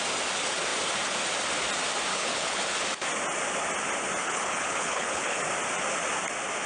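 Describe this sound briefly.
Rushing water of a mountain stream, close by: a loud, steady roar with no rhythm.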